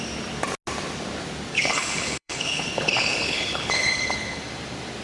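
Court shoes squeaking and stepping on a badminton court floor during footwork: a string of short, high squeaks with light footfalls, thickest in the middle.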